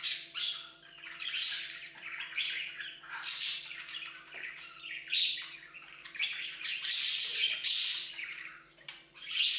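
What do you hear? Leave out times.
Budgerigars chattering: a fast, continuous run of chirps, warbles and squawks.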